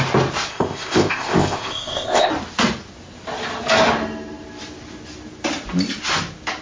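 Wall oven door being opened and a cake pan lifted out with oven mitts: a string of knocks and clatters of the door and pan, with a brief high thin tone about two seconds in and a low hum in the middle.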